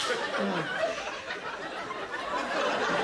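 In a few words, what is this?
slap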